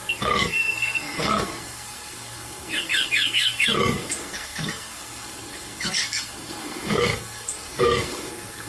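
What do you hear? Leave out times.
Fallow deer buck groaning in the rut.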